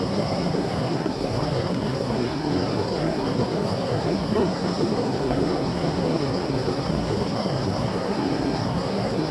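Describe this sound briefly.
Flowing stream water making a steady, unbroken rush.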